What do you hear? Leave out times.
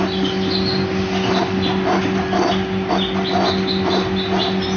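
Small birds chirping with short high gliding calls over a steady low hum.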